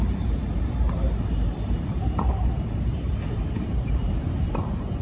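Outdoor ambience at a tennis court: a steady low rumble, with a few short sharp knocks of tennis balls being struck or bouncing a couple of seconds apart and faint high bird chirps.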